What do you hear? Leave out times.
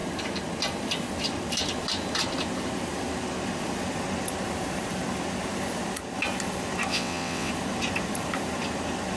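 Lug nuts and a wheel nut wrench clinking and rattling as the nuts are tightened on a spare wheel, in irregular clusters of sharp metal clicks over a steady background hum.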